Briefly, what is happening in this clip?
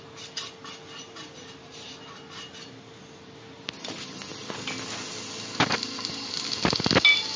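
Hot oil sizzling in a non-stick frying pan as onion rings and beaten egg fry in it, with a few clicks against the pan.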